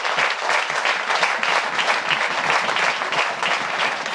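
Theatre audience applauding: a dense, steady round of clapping from many hands.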